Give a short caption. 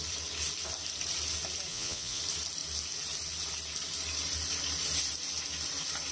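Steak sizzling in hot oil in a frying pan on an induction cooktop: a steady hiss, with a low hum underneath.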